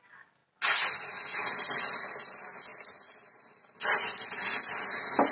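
Hot oil in a kadai sizzling as small lumps of vada batter are dropped in by hand. A sudden sizzle starts about half a second in and dies down, then a second burst of sizzling just after four seconds keeps going.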